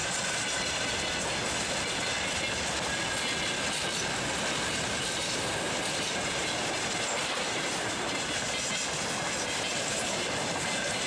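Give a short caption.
Loaded freight wagons rolling past close by: a steady rumble and clatter of steel wheels on the rails.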